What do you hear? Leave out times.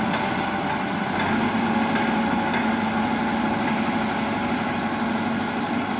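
Diesel engine of a backhoe loader running steadily.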